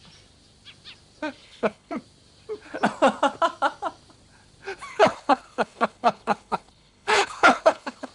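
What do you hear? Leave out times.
Men laughing heartily in four or five bouts of quick, repeated ha-ha-ha pulses, each bout falling away, with short pauses between them.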